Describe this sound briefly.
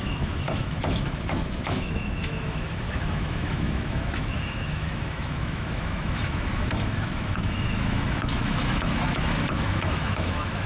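A cleaver chopping meat in irregular runs of sharp strikes, over a low, steady rumble of street traffic.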